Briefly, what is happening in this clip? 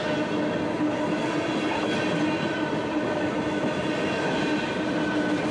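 Empty centerbeam flatcars of a long freight train rolling past at close range: a loud, steady noise of wheels on rail, with a sustained ringing tone running over it.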